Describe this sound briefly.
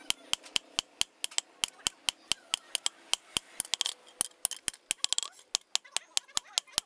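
Hammer blows on leaf-spring steel at an anvil.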